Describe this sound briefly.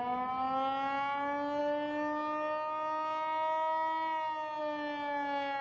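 Outdoor warning siren winding up from a low pitch to a steady wail.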